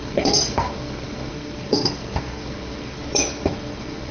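A few light clicks and clinks, about a second or more apart, from a plastic squeeze bottle of honey being handled and squeezed over a blender cup.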